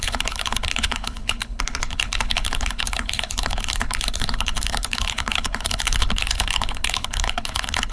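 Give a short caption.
Typing on a compact, top-mounted aluminium-plate Dalco 959 Mini mechanical keyboard with lubed Cherry Hirose Orange switches and Cherry-profile keycaps: a quick, continuous clatter of keystrokes.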